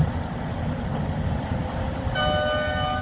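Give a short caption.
Large diesel engines of a Cat 390F L excavator and Cat 772G haul trucks running steadily while loading blasted limestone.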